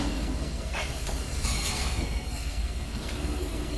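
Pressure hose spraying disinfectant: a steady hiss over the low drone of the pump feeding it, with a couple of brief louder gushes of spray about one and two seconds in.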